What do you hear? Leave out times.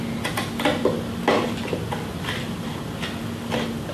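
Scissors snipping through the side of a painted cardboard milk carton: a handful of short, sharp snips.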